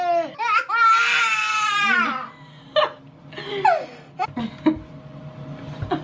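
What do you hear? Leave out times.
A toddler crying while having his teeth brushed.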